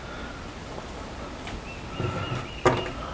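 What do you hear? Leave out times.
Small metal hardware (bolts, nuts and small tools) clinking and rattling while being handled on a wooden workbench, with scattered light knocks.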